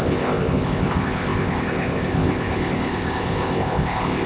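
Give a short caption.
JR West 223-1000 series electric train running at speed, heard from just behind the driver's cab: a steady, loud rush of wheel-on-rail and running noise.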